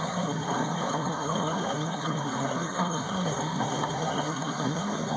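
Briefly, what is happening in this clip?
Metal lathe running steadily, its chuck spinning as a turning tool cuts a brass bushing, with a few faint ticks over the even machine drone.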